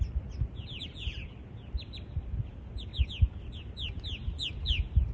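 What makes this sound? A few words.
birds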